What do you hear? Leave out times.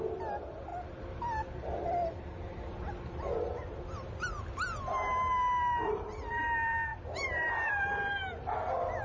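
A puppy whining and crying for its mother: a string of short, high yelps.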